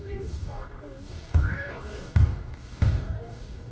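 A basketball bouncing three times on a hard court, the bounces about three quarters of a second apart, with people's voices and a call around it.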